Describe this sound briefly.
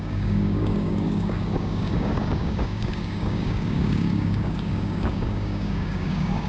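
Motorcycle engine running steadily under load while climbing a steep hill, with wind noise on the microphone.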